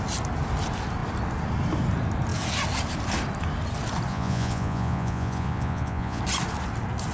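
Nylon carp weigh sling being handled and fastened: fabric rustling with a few short zip-like rasps, the sharpest near the end, over a steady low rumble.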